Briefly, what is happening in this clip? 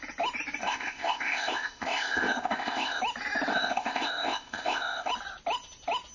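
White-breasted waterhen calls played as a trapping lure.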